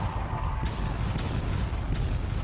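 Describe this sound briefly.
Aerial fireworks bursting overhead: a rapid run of loud bangs over continuous booming and crackle.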